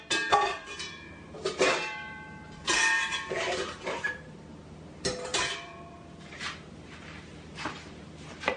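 A bowl being handled on a kitchen counter: a series of knocks and clinks, several of them ringing briefly, most in the first four seconds and a few fainter taps later.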